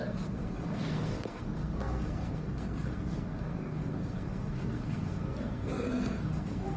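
Pencil scratching softly on paper as words are written, with one sharp click about one and a half seconds in, over a low steady hum.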